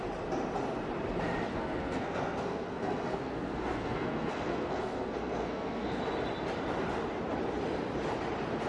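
New York City subway train running in an underground station, a steady loud rumble of the train and its wheels on the track.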